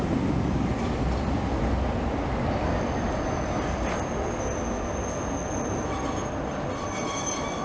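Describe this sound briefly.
Passenger train running over track. Rhythmic clacks of wheels over rail joints come first.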